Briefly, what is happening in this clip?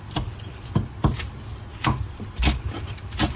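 Kitchen knife chopping fresh green herbs on a thick round wooden chopping board.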